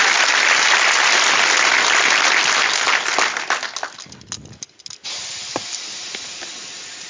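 Audience applauding, the clapping dying away about three to four seconds in; after a brief drop to near silence, a faint steady hiss.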